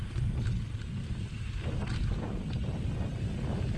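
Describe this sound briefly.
Wind buffeting a GoPro's microphone on a mountain bike riding a dirt singletrack, a steady low rumble. Short clicks and rattles from the bike and its knobby tyres over small stones are scattered through it.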